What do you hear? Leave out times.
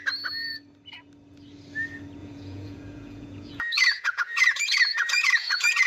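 Grey francolins calling.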